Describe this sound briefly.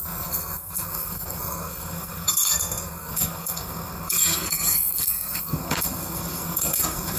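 A steel spoon spreads oil over a roti on a hot iron tawa, with a faint sizzle.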